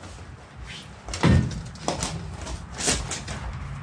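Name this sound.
hammer on rotor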